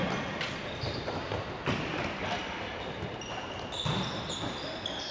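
Futsal play in a large, echoing sports hall: sneakers squeak in short bursts on the court floor, the ball thuds a few times as it is kicked, and players give an occasional shout.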